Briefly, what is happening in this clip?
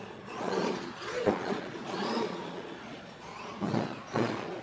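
Radio-controlled monster truck's motor whining, its pitch repeatedly rising and falling as the truck speeds up and slows down.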